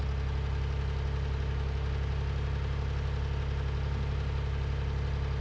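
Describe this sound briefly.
1974 Ford 3550 industrial tractor engine idling steadily, with no change in speed.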